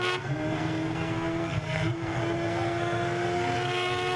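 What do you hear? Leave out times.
Honda CBR1100XX Super Blackbird's inline-four engine held at high revs at about 300 km/h, a steady engine note under heavy wind noise.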